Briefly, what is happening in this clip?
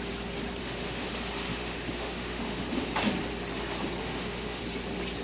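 Aquarium water bubbling and trickling from the tank's aeration pipe, over a steady pump hum, with a few faint clicks.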